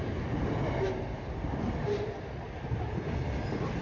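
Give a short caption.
A double-stacked container freight train running past at close range.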